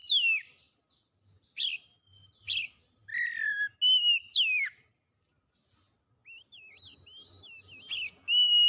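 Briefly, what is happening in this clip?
Oriental magpie-robin (kacer) singing: varied whistled phrases of sharp rising and falling notes, in bursts separated by short pauses.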